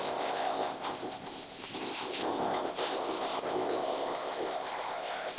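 Garden hose pistol-grip spray nozzle shooting a jet of water onto a fiberglass boat: a steady, loud hiss and splatter.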